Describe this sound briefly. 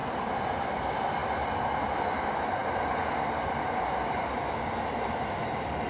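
Steady road traffic noise at a railroad crossing.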